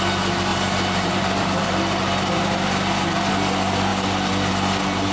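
Sawmill machinery running steadily, an engine drone under the even noise of the saw, as an acacia log is sawn.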